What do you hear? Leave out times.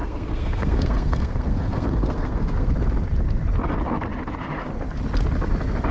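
Wind rushing over a helmet or body camera's microphone during a fast mountain-bike descent, with a steady low rumble and scattered clicks and knocks from the bike going over rough trail.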